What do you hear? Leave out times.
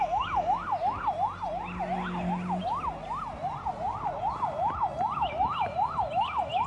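Police siren in a fast yelp.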